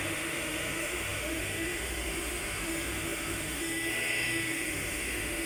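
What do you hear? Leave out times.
Electric hair clipper running with a steady buzz as it cuts hair.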